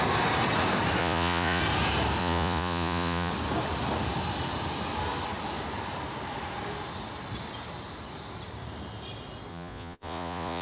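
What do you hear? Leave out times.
Alexandria Raml electric tram passing by on its rails: the rumble of wheels and running gear.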